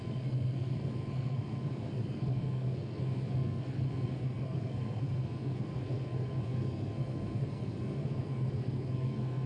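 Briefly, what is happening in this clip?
A high-wing turboprop airliner's engines running steadily, heard from inside the cabin while the aircraft holds on the runway before the takeoff roll. The sound is a loud, even drone with a strong low hum and a faint steady whine above it.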